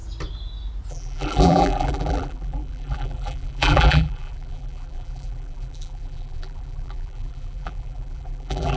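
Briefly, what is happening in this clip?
Steel marking knife drawn along a try square, scoring lines into a pine board in a series of separate scraping strokes.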